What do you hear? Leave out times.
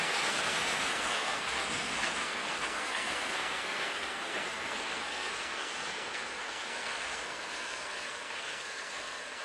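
Freight train of railway tank cars rolling past at close range, the wheels running over the rails with a steady noise and now and then a faint high squeal.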